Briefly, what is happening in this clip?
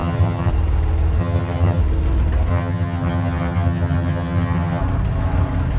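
Tractor diesel engine running, heard from inside the cab while it pulls a disc harrow.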